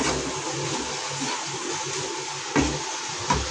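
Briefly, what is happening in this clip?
A metal spoon stirring and scraping a thick potato, pea and paneer samosa filling in a pan, with a few sharp knocks of the spoon against the pan.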